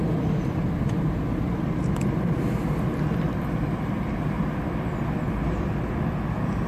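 Steady low rumble of distant road traffic, with a few faint clicks.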